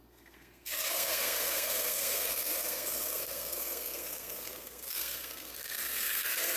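Beaten egg with ham sizzling as it is poured onto the hot non-stick plates of a two-section electric omelette maker. The sizzle starts suddenly about half a second in and surges again about four and a half seconds in as more egg goes in.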